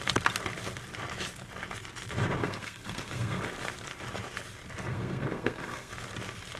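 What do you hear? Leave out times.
Re-formed gym chalk crushed and crumbled between bare hands in loose chalk powder: gritty, crunchy crackling throughout, with a few sharp snaps as chunks break.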